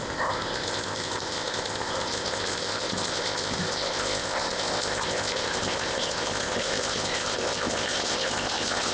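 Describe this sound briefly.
Water gushing from a pond pressure filter's corrugated return hose and splashing into the pond, as the newly installed filter and submersible pump run for the first time.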